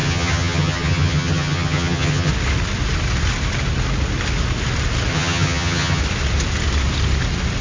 Birkenhead, North Shore, Long grass in wind
Long grass whipping in wind